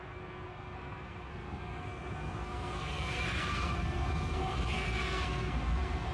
Recorded with a pair of DPA 4060s and a Marantz PMD661